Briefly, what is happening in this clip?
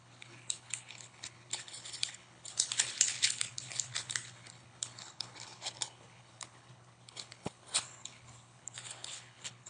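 Gold foil wrapper of a Ferrero Rocher chocolate being peeled off and crinkled by hand.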